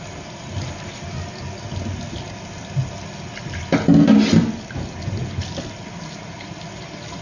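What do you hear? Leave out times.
Kitchen faucet running into a stainless steel sink while raw chicken pieces are rinsed and turned under the stream.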